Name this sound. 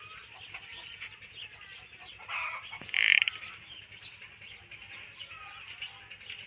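chicken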